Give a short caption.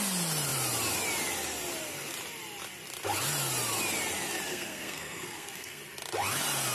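Electric air blower blowing dust off an inverter's circuit board through a hose nozzle.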